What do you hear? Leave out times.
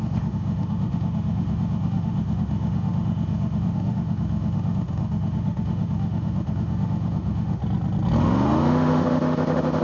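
Twin-turbo Camaro drag car's engine running with a steady, choppy rumble.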